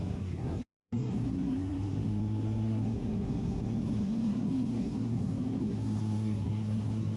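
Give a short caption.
Jet ski engine running at speed.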